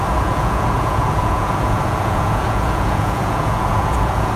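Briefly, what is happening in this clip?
Steady flight-deck noise of a Bombardier Global 6000 business jet descending on approach: a constant rumble of airflow and engines.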